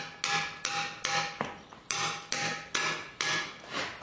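Hammer striking a stone carver's chisel into a pale natural-stone block: steady, regular blows about two to three a second, each a sharp crack with a short metallic ring.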